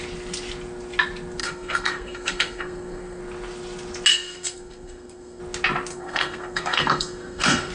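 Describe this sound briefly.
Scattered metal clinks and knocks as hydraulic top-and-tilt cylinders and their fittings are handled and fitted on a tractor's three-point hitch, over a steady hum.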